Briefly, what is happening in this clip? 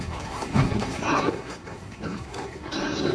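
Several young pigs squealing in repeated short, loud cries as they crowd the feed trough, crying for food.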